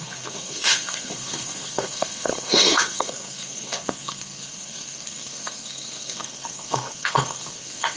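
A single sharp report from a Marlin .30-30 lever-action rifle about half a second in, followed by a brief rattle and a few lighter clicks. Insects chirr steadily throughout.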